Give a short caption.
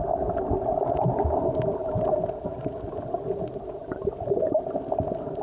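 Muffled underwater sound picked up by a submerged phone: a steady hum with gurgling water and scattered knocks.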